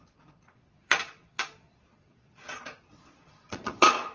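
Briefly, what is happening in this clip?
Light-steel hollow sections knocking together as they are handled.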